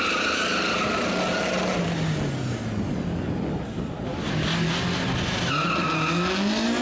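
Car engine revving with its tires spinning and squealing on tarmac. The squeal comes at the start and again about five and a half seconds in, while the engine's pitch drops and then climbs back up.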